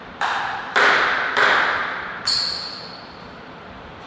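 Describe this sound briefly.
Table tennis ball being hit back and forth, a quick series of sharp clicks with a short ringing as it strikes the bats and bounces on the table. The ball is in play for several rallies with short pauses between points.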